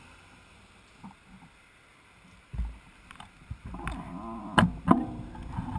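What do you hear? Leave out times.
Handling knocks on a GoPro action camera.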